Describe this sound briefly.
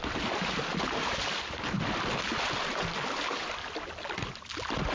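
A crowd of large fish thrashing and splashing at the surface of a pond in a feeding frenzy on thrown feed.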